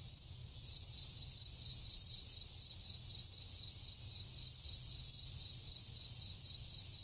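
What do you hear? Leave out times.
Night chorus of crickets chirping densely and steadily with a regular pulse, over a low rumble.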